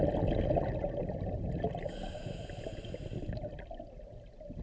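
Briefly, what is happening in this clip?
Scuba diver breathing through a regulator underwater: a short hiss on each inhale and a louder, low, bubbling rumble of exhaled bubbles on each exhale.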